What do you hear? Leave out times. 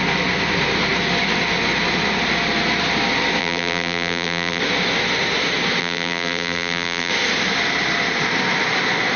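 PS/PE foam recycling machine running: a loud, steady mechanical drone with a constant high whine.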